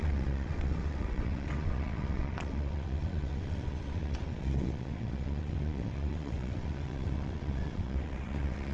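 Norfolk Southern mixed freight train's cars rolling past, a steady low rumble of wheels on rail, with a sharp click about two and a half seconds in.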